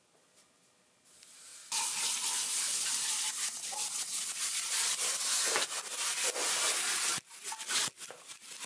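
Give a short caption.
Water running steadily from a tap.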